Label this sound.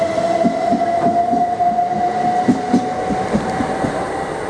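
electric train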